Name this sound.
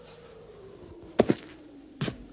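horse hooves, door knock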